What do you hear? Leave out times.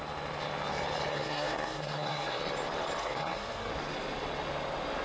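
Low-flying spray aircraft passing over for gypsy moth spraying.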